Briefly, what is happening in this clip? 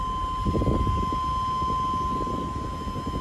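Chevy Express 3500 engine idling, heard from inside the cab as a steady low rumble.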